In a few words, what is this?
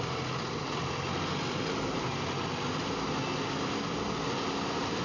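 tractor engine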